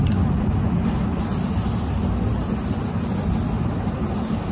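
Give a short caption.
Scattered knocks, clicks and rubbing from objects being handled on a desk, over a steady low room hum.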